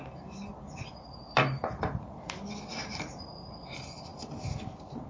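Handling noise from a plastic ignition coil pack being turned over in the hand: faint rubbing with a few light clicks and one sharper knock about a second in.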